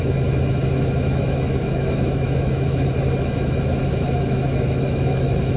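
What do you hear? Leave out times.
Diesel city bus engine idling, a steady low rumble heard from inside the passenger cabin, with a faint steady whine above it.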